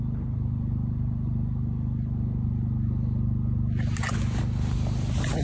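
A steady low motor hum throughout. About four seconds in, the nylon tent and sleeping bag start rustling as someone stirs and sits up.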